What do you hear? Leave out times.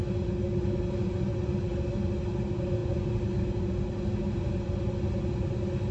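Jet airliner's engines idling at a standstill before the takeoff roll, heard inside the cabin: a steady low rumble with a constant hum that does not change.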